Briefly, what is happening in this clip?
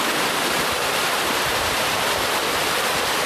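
Shallow, rocky mountain river running over rapids: a steady, even rush of water.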